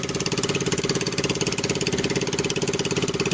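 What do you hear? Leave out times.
Outrigger boat's engine running steadily under way.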